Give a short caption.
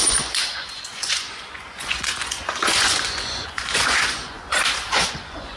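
Footsteps crunching on a debris-strewn concrete floor, irregular and fairly quiet.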